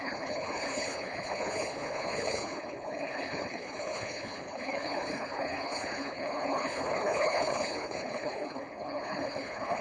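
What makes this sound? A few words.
model train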